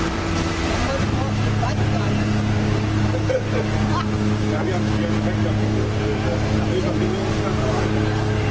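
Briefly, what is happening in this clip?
Deep cruise-ship horn sounding three long blasts.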